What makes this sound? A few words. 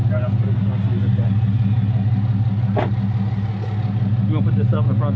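car engine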